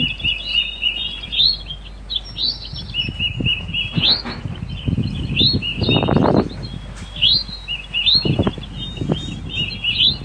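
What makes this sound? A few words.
bird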